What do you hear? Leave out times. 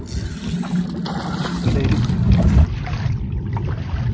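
Wind rumbling on the microphone over open water, with water lapping and trickling.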